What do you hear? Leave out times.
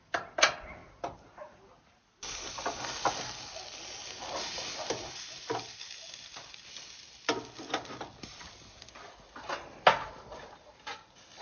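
Scattered clinks and knocks of a utensil against cookware.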